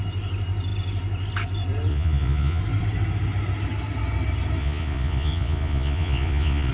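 WDG4D diesel freight locomotive's engine running with a steady low rumble as it pulls a train of wagons toward the platform, growing louder. A faint high whine slowly rises in pitch underneath. Birds chirp in the background.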